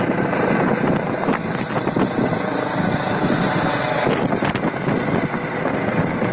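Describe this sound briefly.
An ADAC Eurocopter EC135 rescue helicopter's twin turbines and rotor run at full power as it lifts off and climbs overhead; its tones slide down in pitch as it moves away.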